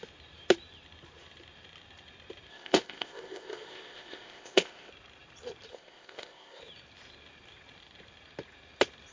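Knife chopping into the husk of a young green coconut to open it: four sharp chops spaced a few seconds apart, with a few lighter knocks between.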